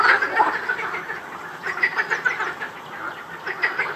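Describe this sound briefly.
A chorus of marsh frogs calling over one another, a dense stream of rapid, rattling croaks that swells and fades in waves.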